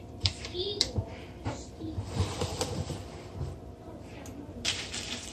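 A few light clicks and taps of a plastic lemon juice bottle being handled and set down on a kitchen countertop, with faint handling rustle.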